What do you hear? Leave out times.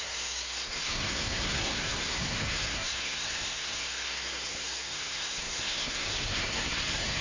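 A high-pressure cleaning lance spraying onto a graffitied brick wall: a loud, steady hiss of jet and spray as the paint is blasted off.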